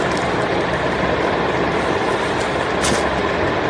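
Steady background rumble and hiss with no clear single source, and a brief soft rustle about three seconds in.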